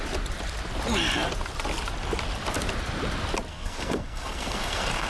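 Strong wind buffeting the microphone, with choppy water slapping and splashing against a pedal kayak's hull in a squall.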